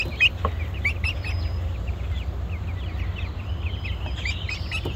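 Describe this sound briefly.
Young chicks peeping and cheeping: short, high-pitched calls repeated on and off throughout, over a steady low hum.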